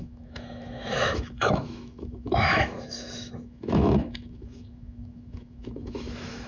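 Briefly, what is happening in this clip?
Hands handling a hard plastic toy track piece while pressing a sticker onto it: scattered rustles and light plastic knocks in short, irregular bursts.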